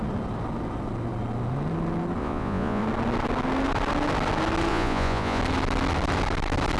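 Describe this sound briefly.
Nissan GT-R's twin-turbo V6 heard from inside the cabin at speed, under heavy road and wind noise.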